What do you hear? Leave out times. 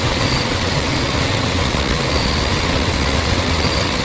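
Steady outdoor background of low rumble and hiss.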